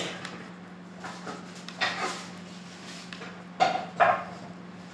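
Plastic gloves and crisp shredded kunafa dough rustling as the dough is rolled by hand around a stick, over a steady low hum. About three and a half seconds in come two short loud sounds half a second apart.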